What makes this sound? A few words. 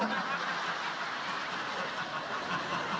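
crowd laughter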